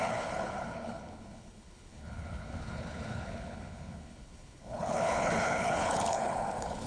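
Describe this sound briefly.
A man breathing slowly and deeply: two long in-and-out breaths, each out-breath louder than the in-breath before it.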